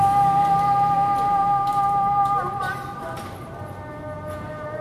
Tehran Province, Tehran, بازار آهنگران، پلاک, Iran - Singing of a Prayer